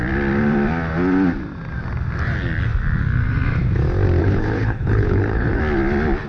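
Yamaha YZ250F's single-cylinder four-stroke engine under hard riding, its note climbing and dropping several times as the throttle is opened and rolled off, heard close up from the rider's helmet camera.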